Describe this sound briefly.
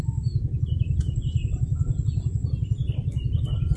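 Outdoor ambience: a steady low rumble with a fast flutter, birds chirping faintly over it, a thin high steady whine, and a few soft clicks.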